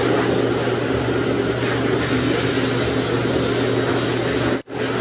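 Pet blow dryer running steadily through its hose and nozzle onto a husky puppy's damp coat: a constant rush of air over a low motor hum, broken by a split-second dropout near the end.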